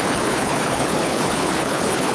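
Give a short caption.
Steady loud rush of flowing water echoing in a limestone cave, unchanging throughout.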